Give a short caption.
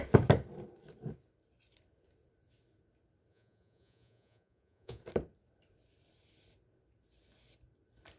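A hair straightener being clamped and pulled through hair and handled close to the microphone: irregular clacks and knocks.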